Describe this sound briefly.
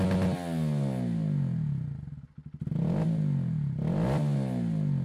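Honda CBR125R's 125 cc single-cylinder engine revved at standstill in repeated throttle blips, each rising and falling in pitch. About four softer blips come first.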